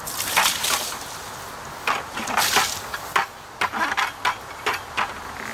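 Water splashed onto a glossy black painted plywood wall in a series of short bursts, wetting the surface to make it slippery.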